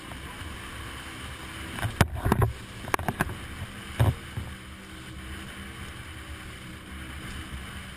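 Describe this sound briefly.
Twin outboard motors running as a powerboat speeds over open sea: a steady engine drone under rushing water and wind.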